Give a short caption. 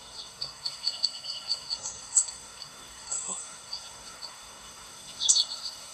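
Small songbirds chirping: short high chirps, often in quick runs, with a few sharp falling calls spread through.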